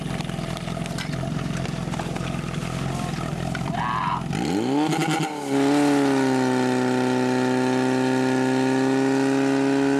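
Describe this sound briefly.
Portable fire pump's engine running at idle.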